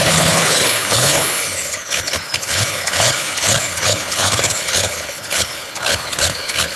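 Cummins 6BT inline-six diesel being cranked on its starter, pulsing unevenly with sharp sputters several times a second as it tries to fire without running cleanly. The mechanics put the poor start down to the injection pump being fitted out of time.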